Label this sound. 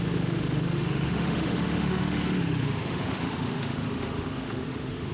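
vehicle engine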